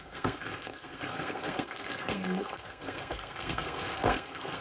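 Rustling and handling of clothing and plastic packaging, with a few light clicks and one sharp click about four seconds in.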